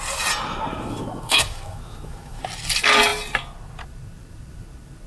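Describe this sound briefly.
A sharp click.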